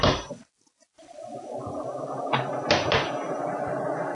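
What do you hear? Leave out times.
A few sharp clicks of test leads and clips being connected.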